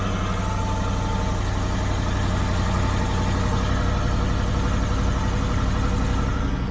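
BMW 550i's twin-turbo V8 idling steadily just after a cold-sitting start, running on a newly fitted aftermarket fuel pump control module (EKPM) that replaced a failing unit which made the car stall.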